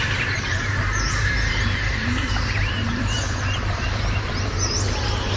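Small birds chirping in short, scattered calls, over a steady low hum of outdoor ambience.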